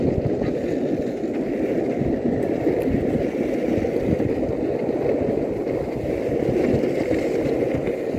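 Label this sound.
skateboard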